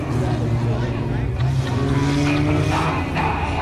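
IMCA Sport Compact race cars' four-cylinder engines running on the track, one engine note climbing slowly in pitch for about three seconds before easing off near the end, with voices over it.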